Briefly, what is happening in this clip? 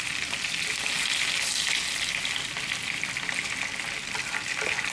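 Beef meatballs frying in foaming fat in a nonstick frying pan: a steady sizzle with fine crackle, with a few light taps of chopsticks turning them.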